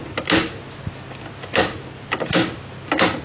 Sound effects > Other mechanisms, engines, machines
A switch being switched (a switch can switch?!?!) Recorded with my phone.